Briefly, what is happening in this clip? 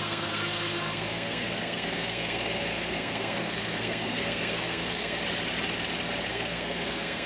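Sawmill engine running steadily.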